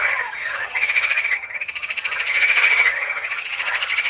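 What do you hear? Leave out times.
A chorus of green water frogs croaking, many calling at once.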